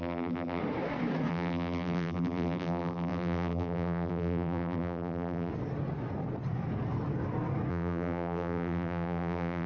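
Belgian Air Component F-16A MLU fighter jet, its single F100 turbofan engine heard from the ground as the jet climbs and pulls through a loop: a loud, steady rushing jet noise that swells slightly about a second in.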